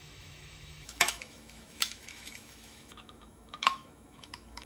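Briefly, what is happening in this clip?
Sharp plastic clicks and taps as the parts of a portable Omron nebulizer are handled and fitted together.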